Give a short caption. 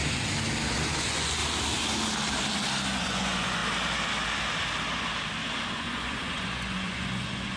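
Cars passing on a wet road.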